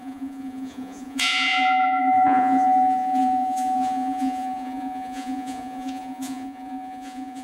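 Large black Buddhist temple bowl bell (qing) already ringing with a low hum, struck again about one and a half seconds in with a wooden striker: a bright attack, then a long ring that slowly fades.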